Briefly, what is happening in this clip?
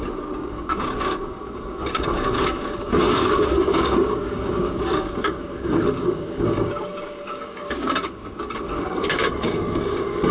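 Tram running along its rails, heard from inside the driver's cab: a steady rumble and rattle.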